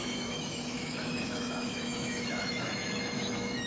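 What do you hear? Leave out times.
Trenitalia Intercity passenger coaches rolling along the station track, their wheels squealing in several high, slightly wavering tones over a steady low hum.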